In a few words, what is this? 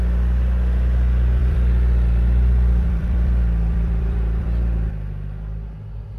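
jeep engine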